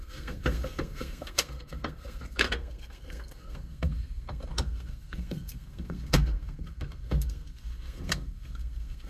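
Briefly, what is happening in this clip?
Irregular clicks, taps and rattles of electrical wires and connectors being handled against the sheet-metal control panel of an air handler, over a low steady rumble.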